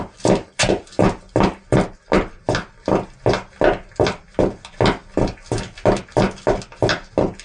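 Quick, evenly paced footsteps at about three steps a second, each step a short sharp hit on a hard surface.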